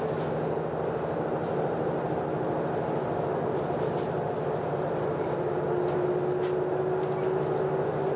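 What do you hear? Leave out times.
Cabin noise of a KiHa 85 series diesel railcar pulling away from a station.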